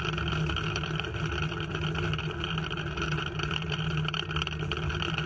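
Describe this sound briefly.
Steady rushing wind on the rig-mounted camera's microphone, mixed with the unbroken hum of the flying-fox trolley's pulleys running along its steel cable while the riders glide at speed.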